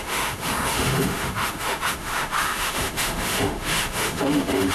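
Brass wire brush scrubbing the painted steel shell of a WWII German M40 helmet in quick back-and-forth strokes, about two to three a second, loudest about four seconds in.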